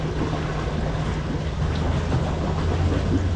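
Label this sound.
motor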